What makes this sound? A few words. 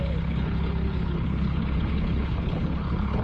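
vehicle engine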